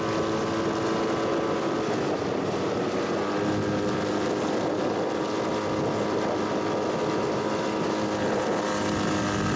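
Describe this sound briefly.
Motorboat engine running steadily under way, with wind noise on the microphone.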